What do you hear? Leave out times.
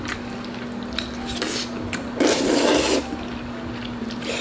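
Close-miked eating sounds over bowls of jjajangmyeon: chopsticks and cutlery clicking against dishes, with chewing between.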